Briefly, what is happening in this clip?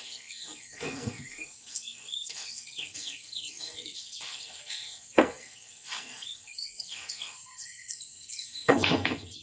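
Pool balls clacking on a sinuca table.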